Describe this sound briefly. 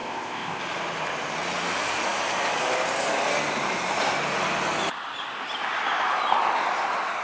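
Diesel locomotive approaching with a passenger train: a steady engine drone with rolling noise from the track.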